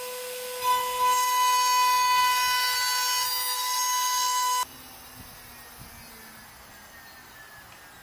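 CNC router spindle whining steadily as its small end mill cuts a frame out of a wood board, with a cutting hiss over the whine. It cuts off abruptly a little under five seconds in, leaving a much quieter hiss.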